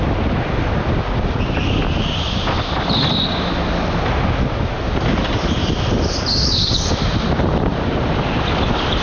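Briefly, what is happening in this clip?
Go-kart driving at racing speed, heard from on board: a steady, dense running rumble of the kart and its tyres on the track.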